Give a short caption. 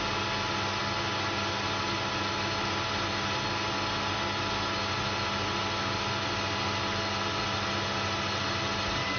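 Metal lathe turning a steel arbor in roughing cuts: the lathe's drive runs with a steady whine while the tool cuts and throws chips.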